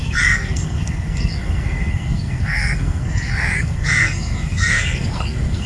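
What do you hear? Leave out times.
Crows cawing: short harsh calls in runs of three or four, over a steady low rumble.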